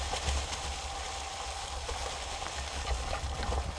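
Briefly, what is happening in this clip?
Fat bike's wide tires rolling and crunching through dry fallen leaves on a forest trail, a continuous rustling noise, with a steady low rumble underneath.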